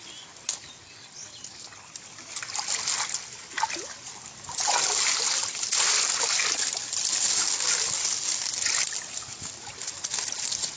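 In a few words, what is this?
water splashing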